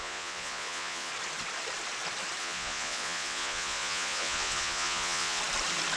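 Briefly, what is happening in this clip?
Rushing water of a mountain stream cascading over waterfalls into rock pools.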